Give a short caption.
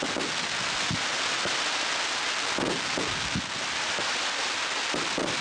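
Consumer firework cakes firing.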